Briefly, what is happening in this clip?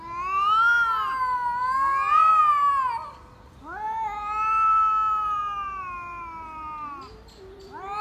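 Two domestic cats caterwauling at each other in a face-off: long, drawn-out yowls that waver up and down in pitch, several in a row with short breaks between them, the sound of a territorial standoff.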